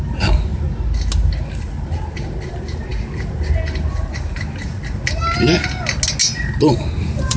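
A front brake caliper's lower bolt on a 2013 Honda Accord being loosened with a ratchet and then spun out by hand, giving a run of faint, rapid light ticks, about five a second, that stops about two thirds of the way in.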